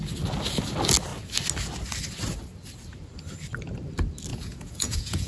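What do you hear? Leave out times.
Rustling and scraping as a hammock and its straps are handled and hung, with a few sharp clicks.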